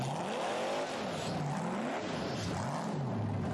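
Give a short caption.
Rock bouncer buggy's engine revving hard up and down again and again as it climbs over rocks, its pitch rising and falling in about half a dozen quick swells.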